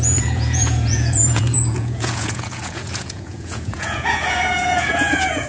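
A rooster crows once in the second half, a long drawn-out call lasting about a second and a half. Before it, a small bird chirps in short, high, falling notes over a low hum.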